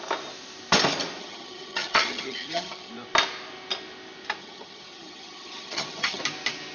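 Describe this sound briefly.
Hammer striking an aluminium alloy bar on a metal workbench as it is bent: about six sharp, ringing metallic blows at irregular intervals, with lighter taps between.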